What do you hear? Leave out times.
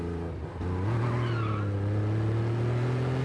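Porsche 911's flat-six engine driven hard at speed.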